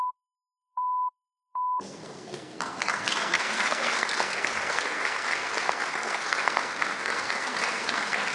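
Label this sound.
applause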